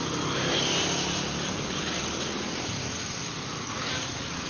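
Road traffic of small motor scooters and motorcycles riding past close by: a steady run of small engines, a little louder in the first couple of seconds.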